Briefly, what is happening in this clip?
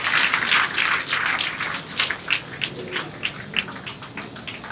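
A crowd applauding, the clapping thinning out into scattered individual claps and fading away.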